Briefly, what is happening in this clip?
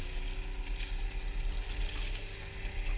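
Wind buffeting the microphone and water rushing against the hull of a small fishing boat at sea, with a few sharp clicks and knocks.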